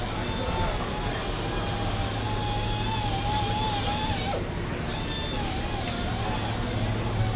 新建國市場, Taichung City - Walking in the new market
Walking through the new market